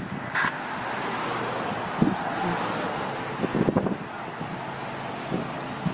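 Steady street traffic noise, with a brief high chirp about half a second in and a few light knocks near the middle.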